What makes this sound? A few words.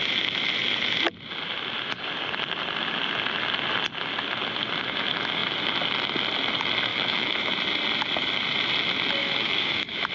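rain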